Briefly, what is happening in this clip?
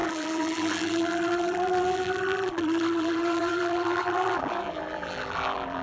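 Rally car flat-six engine at full racing revs passing on a tarmac stage, its pitch climbing, stepping through gear changes, dropping under braking and rising again as it accelerates away.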